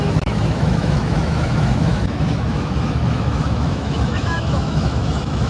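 Low, uneven wind noise on the phone's microphone as the fast-moving ride carries it high above the ground, with faint voices underneath.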